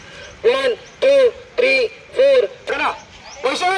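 Loud shouted counting: about six short rhythmic calls, one every half-second or so, each rising and then falling in pitch, as exercise repetitions are counted aloud.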